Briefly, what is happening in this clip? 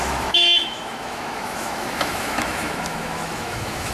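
Street traffic running steadily.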